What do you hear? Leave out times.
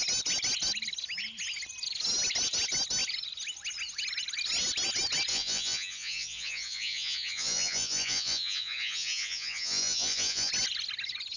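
A bird-lure recording.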